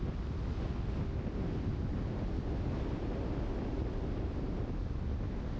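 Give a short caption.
Steady wind noise on the microphone over the rush of open-sea waves, a constant low-heavy roar without breaks.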